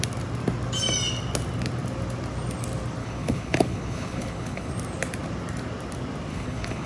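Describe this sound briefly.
Wood campfire crackling in a steel fire ring, with scattered sharp pops.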